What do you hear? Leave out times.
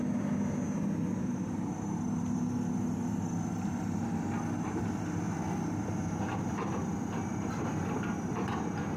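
Komatsu crawler excavator travelling on its steel tracks: the diesel engine runs steadily under the clanking and squealing of the track links.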